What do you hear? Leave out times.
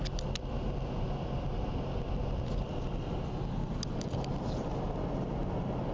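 Car driving, heard from inside the cabin.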